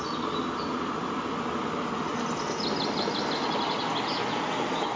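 Dump truck's engine running steadily, with faint high chirps a few seconds in.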